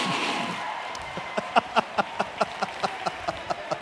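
A short burst of crowd noise fading away, then a run of quick, even hand claps, about five a second, starting about one and a half seconds in.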